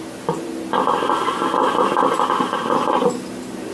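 Hookah water bubbling as a draw is pulled through the hose: a dense, rapid gurgle that starts about a second in and stops after about two seconds.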